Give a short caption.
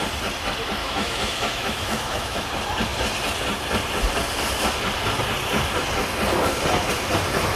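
LSWR S15 4-6-0 steam locomotive No. 506 approaching and passing with its train, chuffing and hissing with wheel clatter.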